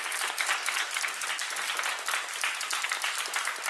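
A group of people applauding, many hands clapping at once without a break.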